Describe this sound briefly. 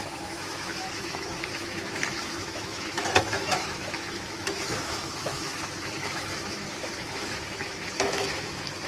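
Mutton and potato curry sizzling in a pan as a spatula stirs it, with a few sharp scrapes and knocks of the spatula against the pan.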